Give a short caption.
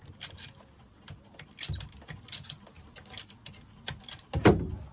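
A hand cutter is worked around green plastic water hose to trim it to length, giving a run of sharp clicks and snips.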